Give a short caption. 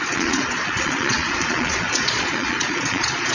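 Rain falling: a steady hiss with many scattered close drop taps.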